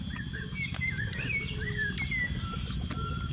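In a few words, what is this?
birds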